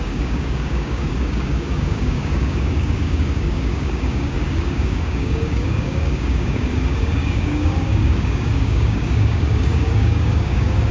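Streetcar pulling away from a stop, heard from inside the car: a steady low rumble with a whine from the electric drive that rises in pitch as it gathers speed.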